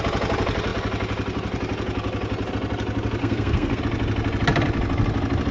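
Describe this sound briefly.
A vehicle engine running steadily.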